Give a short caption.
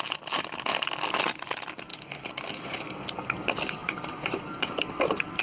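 Long fingernails tapping and scratching quickly on hard plastic objects, a dense run of light clicks and scrapes.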